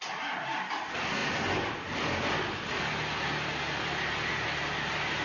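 A motor vehicle engine running, rising and falling over the first few seconds, then holding a steady low note. It cuts off abruptly near the end.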